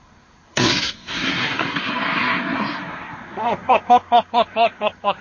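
A single shot from a Sig Sauer Cross bolt-action rifle in 6.5 Creedmoor about a second in, its report rolling back through the canyon and fading over about two seconds. From a little past halfway, a person laughs in quick repeated bursts.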